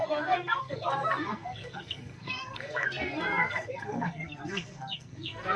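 Chickens clucking among the voices of people and children talking.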